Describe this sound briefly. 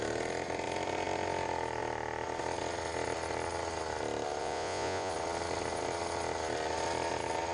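80cc two-stroke bicycle kit engine running while the bike is ridden, its buzzing pitch rising and falling with the throttle.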